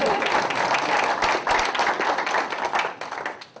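Audience applauding with many hands clapping, dying away near the end.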